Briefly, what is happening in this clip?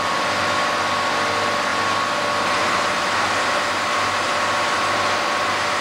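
Heavy machinery's engine running steadily: an unchanging drone with steady tones and no revving.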